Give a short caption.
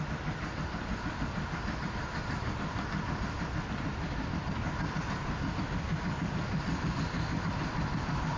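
GWR 0-4-2 tank engine No. 1450 running with its train, a fast rhythmic beat and steam hiss growing steadily louder as it approaches.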